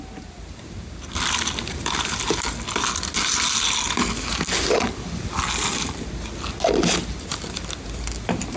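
Slime coming out of a tipped plastic jar onto a tray of glossy slime: sticky crackling in several bursts with sharp pops, starting about one and a half seconds in.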